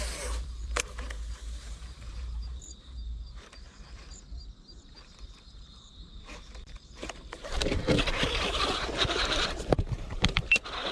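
Lure fishing with a baitcasting rod and reel. A short rush of noise comes at the start, then a steady high buzz over a low rumble. About seven and a half seconds in, a loud, noisy commotion full of sharp clicks takes over as a fish strikes and is fought in on the rod.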